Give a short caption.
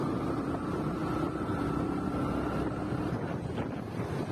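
Wind buffeting the microphone of a camera riding along a traffic-filled road, over a steady rumble of engines and tyres.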